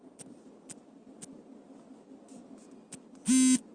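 A few faint, scattered clicks. About three and a half seconds in comes a short, loud, buzzy tone that lasts about a third of a second.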